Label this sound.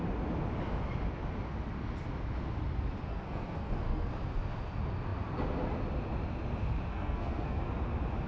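traffic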